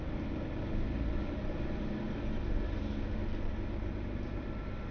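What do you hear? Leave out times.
Mercedes-Benz Citaro city bus running, a dense low drivetrain and road rumble with rattles.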